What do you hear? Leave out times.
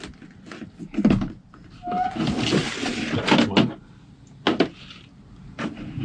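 Knocks and clatter of food containers on a table.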